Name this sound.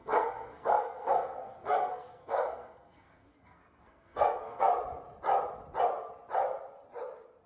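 dog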